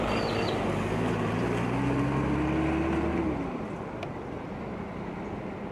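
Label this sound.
vehicle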